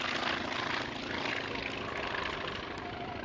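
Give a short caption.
Polikarpov I-16's nine-cylinder radial engine and propeller droning steadily as the fighter flies a banking display pass.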